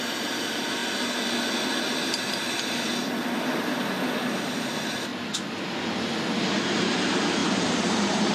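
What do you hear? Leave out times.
Steady rushing air from a small electric fan or blower, gradually getting louder.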